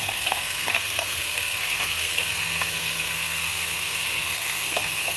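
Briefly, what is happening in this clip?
Wet ground garlic, shallot, ginger and chilli paste frying in hot ghee in a pot.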